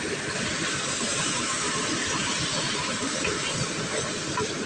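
Pork belly cubes sizzling in hot oil in a wide metal pan, a steady frying hiss, while a wooden spatula stirs them. Two sharp ticks in the second half.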